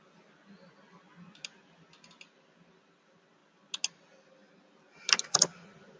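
Computer keyboard typing: a few faint, scattered clicks, then a quick run of louder keystrokes near the end as a short terminal command is typed, over a faint steady hum.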